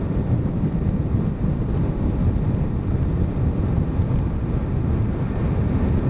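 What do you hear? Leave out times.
Wind and road noise from a car driving at speed: a steady, loud rush, heaviest in the low end, with wind buffeting the microphone.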